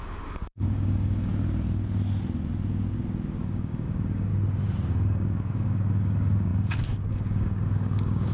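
A steady low motor hum, after a brief cut-out just under a second in.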